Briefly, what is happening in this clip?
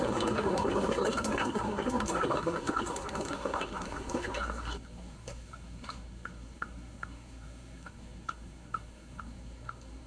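Coffee maker dispensing a thin stream of dark brew into a stainless steel mug, a steady splashing rush.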